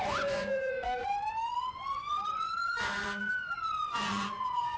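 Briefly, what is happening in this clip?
Emergency vehicle sirens passing close by. One siren wails slowly, falling, rising, falling and rising again.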